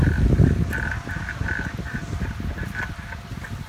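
Wind buffeting the microphone and the rolling of a pedaled three-wheeled bike, a low rumble that is loudest in the first second and then eases, with a faint high-pitched chirp repeating every few tenths of a second.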